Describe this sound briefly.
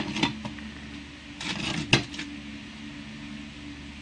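Metal clinks and knocks of a large steel knife blade and a metal ruler being handled and set down on a wooden board.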